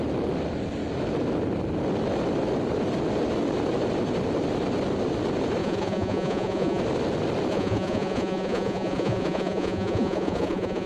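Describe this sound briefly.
Motorbike on the move, heard through a bike-mounted action camera.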